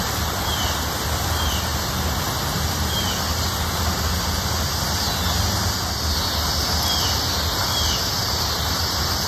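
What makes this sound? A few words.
wind, bird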